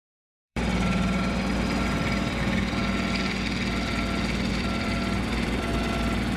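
Small compact tractor's engine running steadily as it tows a rotary brush sweeper, combing the pitch turf. The sound cuts in abruptly about a second in.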